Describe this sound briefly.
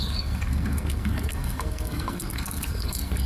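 An Akita Inu licking from a man's cupped hand: quiet, irregular wet clicks of its tongue and mouth.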